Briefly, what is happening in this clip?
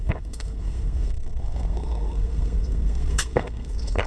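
Heavy, continuous low rumble from a lavalier microphone pressed against the throat, with a steady hum. Several sharp clicks and crinkles come from small aluminium soda cans being handled.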